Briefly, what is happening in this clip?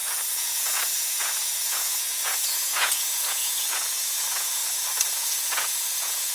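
Steady hiss in the cabin of an Airbus A320 taxiing along the runway.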